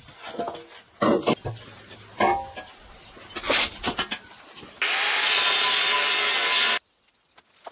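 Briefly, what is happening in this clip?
Angle grinder with a cut-off disc cutting through thick rusty steel plate, a steady hissing grind.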